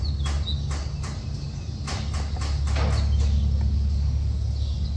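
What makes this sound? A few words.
bird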